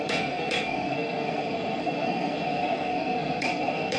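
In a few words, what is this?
hammer on anvil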